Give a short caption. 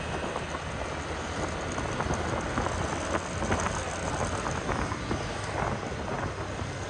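Honda scooter ridden through town traffic: its small engine runs under a steady rush of road and wind noise that swells and dips slightly.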